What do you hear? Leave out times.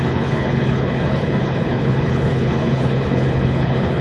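TGV high-speed train running at speed, heard from inside the carriage.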